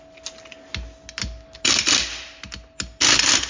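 Handheld pneumatic air tool run in two short bursts, about a second and a half apart, on the engine's 8 mm crankcase bolts, nipping them to check they are tight. A few light clicks of the socket being fitted come before.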